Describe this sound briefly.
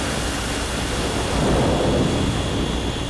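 Radio-controlled T-Rex 700 helicopter in flight, heard from its onboard camera: a steady high whine from the drive and a low steady hum from the rotor.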